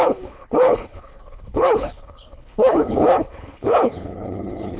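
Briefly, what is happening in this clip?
Kangal shepherd dog barking angrily: deep barks repeated in quick runs of several at a time with short pauses between, continuing throughout.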